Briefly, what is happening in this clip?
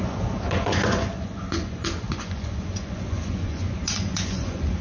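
Light, irregular clicks and taps of small plastic toy pieces being handled.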